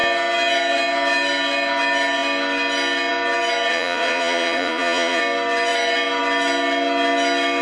Alghero Sassari, Italy - Belfry of the Cathedral
I had made a number of attempts to record these church bells from our hotel room window but either didn't have my minidisc ready or just missed completely. I took a few days before we realized that they were ringing at 7:40 PM every evening. Kind of a strange time but I finally made the recording.
8 August 2005, 01:05